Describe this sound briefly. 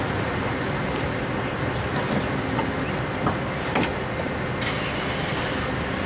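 Steady traffic and engine rumble.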